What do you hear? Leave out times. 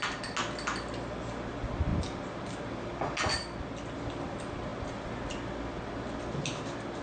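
Metal spoon clinking and scraping against a small glass bowl of sauce.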